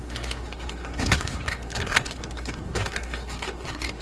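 Small plastic parts bag crinkling and rustling as it is handled and opened, in irregular crackles and clicks.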